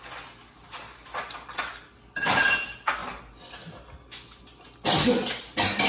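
A utensil scraping and clinking against a mixing bowl of cookie batter in short bursts. A loud sneeze comes near the end.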